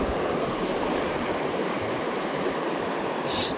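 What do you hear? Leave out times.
Steady rush of a shallow river flowing over gravel.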